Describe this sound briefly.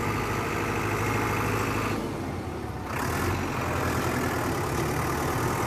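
Agri King T70 4WD tractor's diesel engine running steadily while the tractor is driven, heard from the driver's seat.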